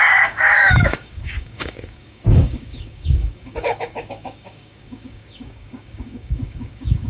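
A rooster crows once at the start, a call about a second long. Footsteps on a dirt path follow, with a few quieter bird calls about three and a half seconds in.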